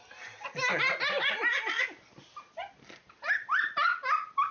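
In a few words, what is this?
laughter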